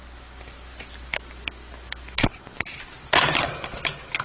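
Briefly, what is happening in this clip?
Scattered sharp clicks and taps at a wire birdcage holding budgies.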